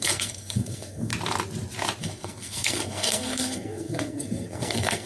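Small packet of baking powder crinkling as it is held open, squeezed and shaken out over a mixing bowl: a scatter of sharp crackles.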